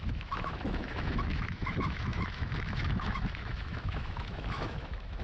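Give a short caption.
Loaded touring bicycle rolling over a gravel track: a steady low rumble of wind on the bike-mounted microphone, with tyres crunching on the stones and bags and frame clattering in quick irregular knocks.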